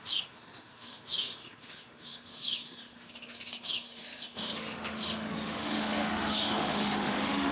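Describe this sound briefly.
Small birds chirping and twittering in many short high calls.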